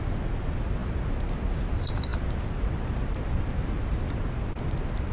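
Computer mouse clicks, about six short, sharp clicks spread unevenly over a few seconds against a faint steady hiss.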